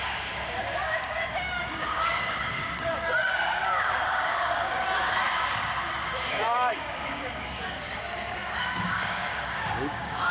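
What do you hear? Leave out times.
Indoor volleyball play: sneakers squeaking on the sport court in short chirps and the ball being struck, under players' and spectators' calls and shouts.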